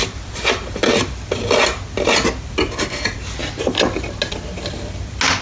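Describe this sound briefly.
A casting pattern being handled and set down on the plywood molding board of a wooden flask: irregular light scrapes, rubs and clicks.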